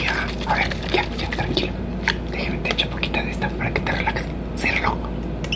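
A woman speaking softly, close to a whisper, with scattered small clicks and taps.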